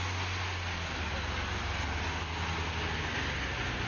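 Fire truck engine running steadily, a low drone, with voices of a crowd in the background.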